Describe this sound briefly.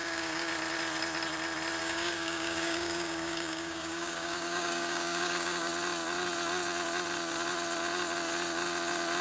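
SuperTigre G51 two-stroke glow model-airplane engine with a 10x6 propeller, running steadily at high revs on a test stand during break-in, not yet peaked. Its pitch holds steady.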